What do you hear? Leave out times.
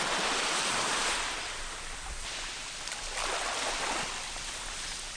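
Small waves washing onto a beach.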